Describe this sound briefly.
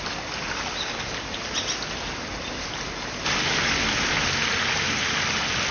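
Shallow stream water rippling over a gravel bed.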